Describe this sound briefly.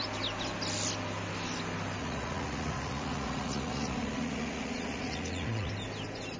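Young chestnut-bellied seed finch (curió) singing phrases of quick high notes, on and off throughout.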